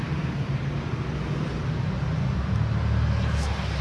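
Mitsubishi L300's four-cylinder diesel engine idling with a steady low rumble.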